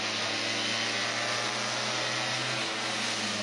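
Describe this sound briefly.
Steyr-Puch 650 TR's air-cooled flat-twin engine running hard at high revs as the car climbs past.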